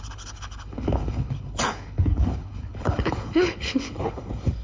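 Serval, caracal and bobcat kittens shifting about on a fabric-covered couch while a hand strokes one: soft rustling and light scattered knocks, with one or two short, faint animal sounds near the middle.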